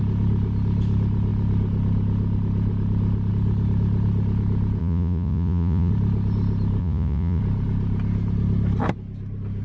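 Mitsubishi Lancer Ralliart's turbocharged four-cylinder idling steadily, heard from inside the cabin, with an electric exhaust cutout whose butterfly valve the owner thinks sits a little off. The sound drops and changes near the end.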